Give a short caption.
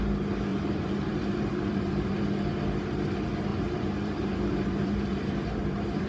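Hoover Nextra HNWL 7146 front-loading washing machine in its wash cycle, the drum tumbling a waterlogged duvet: a steady motor hum over the churning of the wet load.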